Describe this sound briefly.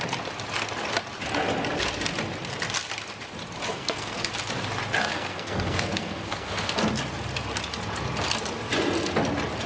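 Industrial twin-shaft shredder crushing and tearing through a boxed LED tube light fitting, its plastic housing and cardboard packaging breaking up in a dense, irregular run of cracks and snaps.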